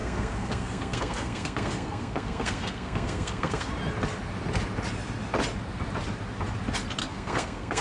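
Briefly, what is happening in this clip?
Passenger excursion train rolling past, its wheels clicking irregularly over rail joints over a steady low rumble.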